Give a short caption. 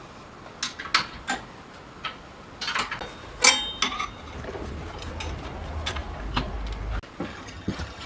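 Metal tools and lathe parts being handled: a string of irregular clicks, knocks and clinks, as on a small metal lathe's tool post and tool holder.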